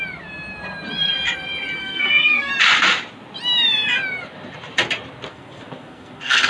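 Several domestic cats meowing again and again, calls falling in pitch and sometimes overlapping, hungry cats begging as their food is brought to the cage. A few short clattering knocks come in between.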